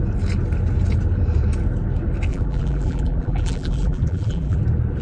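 Steady low rumble of a car heard from inside the cabin, with scattered short clicks and light scrapes.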